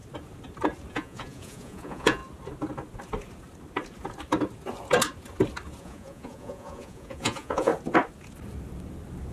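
Irregular sharp clicks and metallic taps as a small C-clamp is handled and tightened against the pressed-steel cab of a 1960 Tonka toy truck, with a quick cluster of them about seven to eight seconds in. A low steady hum follows near the end.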